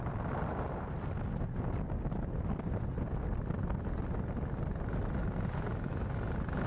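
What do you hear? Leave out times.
Steady, loud wind buffeting the microphone on a moving motorcycle, with the motorcycle's engine running underneath.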